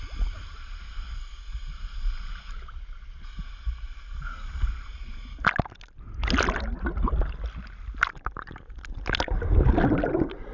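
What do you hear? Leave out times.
Water gurgling and sloshing against a camera housing as it goes under water.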